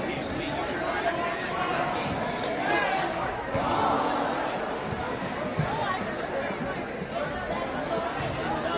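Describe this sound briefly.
Basketball bouncing on a hardwood gym floor during play, over steady crowd chatter echoing in a large gymnasium.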